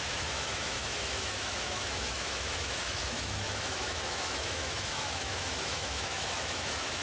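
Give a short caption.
Steady rushing background noise with a strong low rumble and no clear events: the din of a large indoor space.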